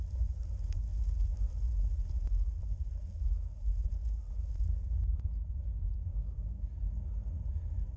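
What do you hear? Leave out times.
Steady low rumble of road and wind noise on an action camera's microphone as a road bike climbs slowly.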